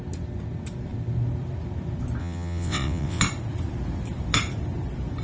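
Spoon and fork clinking and tapping against a plate several times during a meal, over a steady low background rumble.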